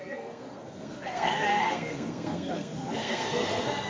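Goats bleating several times, wavering calls over a steady background of people talking in a crowded livestock pen.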